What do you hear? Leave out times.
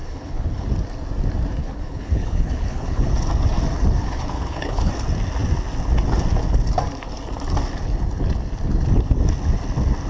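Wind buffeting an action camera's microphone on a mountain bike riding down dry dirt singletrack, mixed with tyre rumble and the bike rattling over rough ground.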